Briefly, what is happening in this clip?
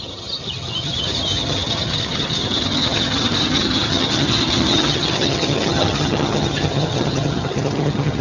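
Gauge 3 model train running along garden railway track, a steady rumbling rattle of wheels on rail.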